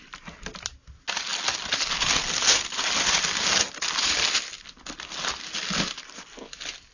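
Paper shoe-box packaging crumpling and rustling as it is handled. It grows loud and dense about a second in, then thins to lighter, scattered crinkles.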